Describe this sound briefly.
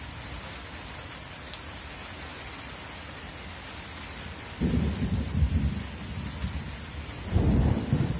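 Steady rain falling.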